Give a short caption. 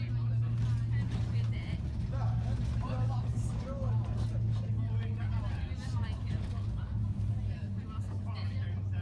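Bus engine and road noise heard from inside the moving bus: a steady low drone, with faint voices of passengers talking now and then.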